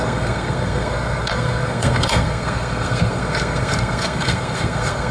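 A few sharp metallic clicks and taps, the loudest about two and a half seconds in, as a coaxial antenna cable's connector is fitted onto the transmitter's antenna socket. Under them runs a steady hum of a cooling fan and air conditioning.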